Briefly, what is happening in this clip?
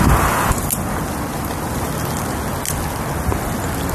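Fresh chive stems pinched and snapped by hand: a few small, sharp snaps over faint handling rustle.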